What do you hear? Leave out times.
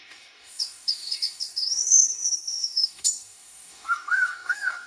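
Songs and calls of several different birds in turn: clear slurred whistles, fast trills and buzzy phrases, and runs of sharp falling notes, with short pauses between phrases.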